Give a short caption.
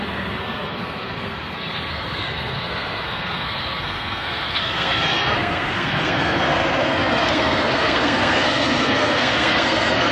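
Jet airliner engines running.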